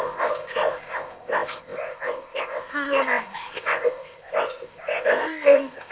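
Dogs barking repeatedly, about two or three barks a second, with two longer drawn-out cries, one about halfway through and one near the end.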